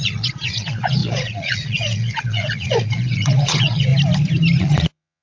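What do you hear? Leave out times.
A brood of teetar (partridge) chicks peeping constantly in short, high, falling chirps.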